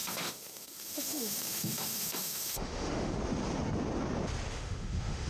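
Seafood sizzling on a hot plancha griddle. About two and a half seconds in it cuts to wind buffeting the microphone over breaking surf.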